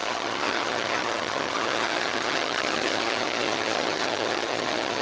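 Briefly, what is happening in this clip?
Ocean surf breaking on a sandy beach, heard as a steady, even wash of noise with no single wave standing out.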